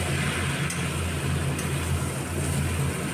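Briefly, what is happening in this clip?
Cauliflower and potato pieces sizzling in a steel kadhai while a metal spatula stirs and scrapes them, with scattered ticks of metal on the pan. A steady low hum runs underneath.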